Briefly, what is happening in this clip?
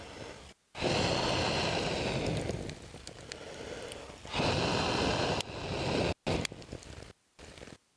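Two long stretches of rustling, scraping noise with a few sharp clicks; the sound cuts out abruptly several times in between.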